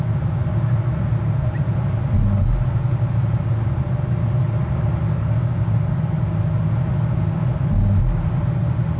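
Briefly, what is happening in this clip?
Bald eagle calling.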